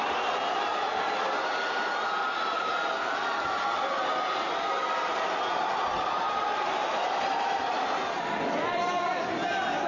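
Crowd of fight spectators shouting and cheering, many voices overlapping into a steady din, with single shouts held above it.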